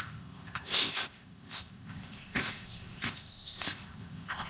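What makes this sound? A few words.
leaves rustling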